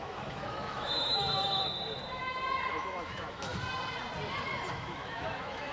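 Many girls' voices calling and chattering in a sports hall during a volleyball match, with a steady high note held for about a second near the start and a couple of sharp knocks later on.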